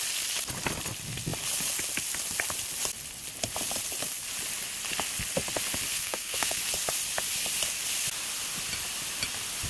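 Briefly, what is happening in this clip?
A kitchen knife chopping a large green onion on a wooden cutting board in quick runs of strokes.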